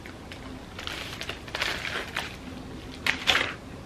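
Soft rustling and crinkling of craft materials being handled by hand, with a few louder rustles about two seconds in and again near the end.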